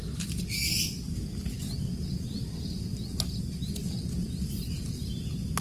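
Steady low outdoor background noise with faint short bird chirps repeating. A brief rustle about a second in and a few sharp clicks later come from green lettuce leaves being snapped off a potted plant by hand.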